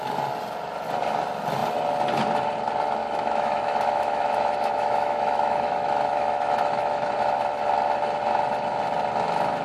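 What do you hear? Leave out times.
Benchtop drill press motor running at a steady pitch while its bit drills into a wooden block.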